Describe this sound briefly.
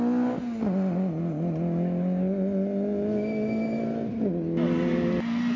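Rally car engines, a Peugeot 106 and a Peugeot 205 among them, accelerating hard on the road, the engine note climbing and dropping again as the drivers shift gear. The sound jumps abruptly several times as it passes from one car run to the next.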